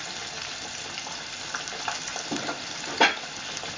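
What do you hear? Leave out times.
Breaded pork cutlet (tonkatsu) deep-frying in a pot of oil.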